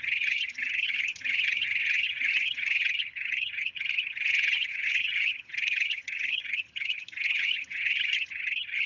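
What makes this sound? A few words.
animal call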